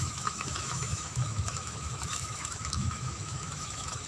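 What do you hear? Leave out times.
Light rain on a flooded rice paddy.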